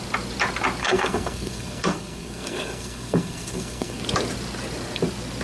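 Light, irregular metal clicks and scrapes of an aluminum crossfeed dial and its collar being fitted onto the shaft and turned by hand; the sharpest click comes about two seconds in.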